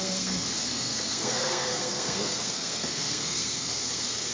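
Steady hiss of steam escaping from a Vogel-era NZR F class saddle-tank steam locomotive standing in steam.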